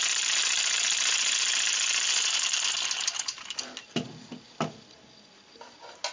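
Homemade two-solenoid electric model engine running fast: a loud, dense, rapid clatter of solenoid plungers and make-and-break switch contacts. About three seconds in it fades out into separate clicks, followed by three single knocks as the engine is handled and set down.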